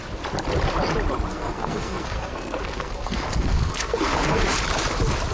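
Kayak paddle strokes splashing in the river water from an inflatable kayak, with a few louder splashes around the middle, over steady wind buffeting the microphone.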